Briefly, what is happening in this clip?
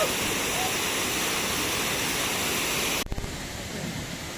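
Waterfall water rushing steadily.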